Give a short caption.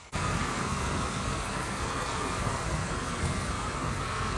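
Gusts of a hurricane rainband's wind buffeting the microphone.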